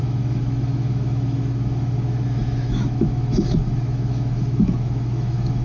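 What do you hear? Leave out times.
Steady low machine hum with scattered clinks and knocks of metal transmission parts being handled: a TH400 clutch drum, piston and aluminium piston-installer cup set down and moved on a metal bench.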